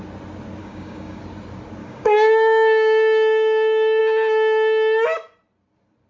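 An 18-inch Yericho shofar with a full natural horn finish, blown in one long blast that starts sharply about two seconds in. It holds a steady pitch for about three seconds, lifts slightly in pitch just before it cuts off.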